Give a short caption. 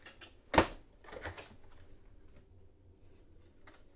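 Latch clicks of a Norcold RV refrigerator's doors being shut and handled.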